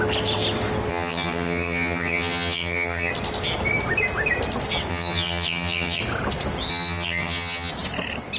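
Small songbirds chirping: many short whistled notes, some sliding down in pitch, come thick and fast over a light background hiss.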